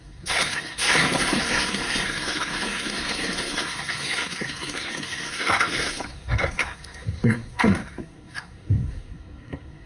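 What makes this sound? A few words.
pouring water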